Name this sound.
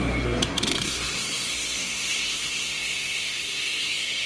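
power tool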